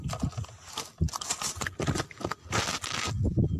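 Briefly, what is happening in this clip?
Hooked barramundi thrashing and splashing at the water's surface in a series of irregular splashes.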